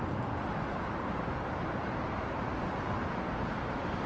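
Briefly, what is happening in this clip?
Steady road traffic noise from a busy city road.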